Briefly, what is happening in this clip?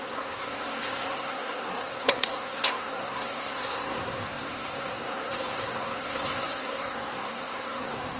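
Honey bee swarm buzzing: a steady, dense hum of many bees in the air.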